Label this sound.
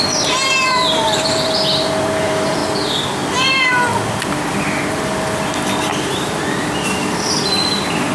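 cat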